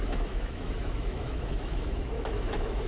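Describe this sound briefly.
Narrow-gauge forest railway train hauled by a DL-41 diesel locomotive, running steadily with a constant low rumble and irregular clicks of the wheels on the track.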